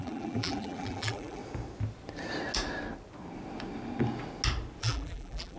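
Casino chips clicking as they are set down and stacked on a craps table layout while place bets go up across the numbers. It is a handful of sharp, separate clicks spread over several seconds, the loudest near the middle.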